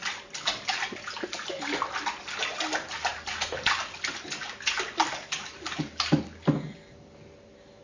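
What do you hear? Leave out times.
Baby splashing and slapping his hands in soapy bathwater in a sink.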